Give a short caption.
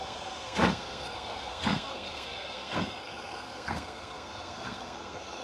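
Standard Class 5 steam locomotive's exhaust beats as it pulls away.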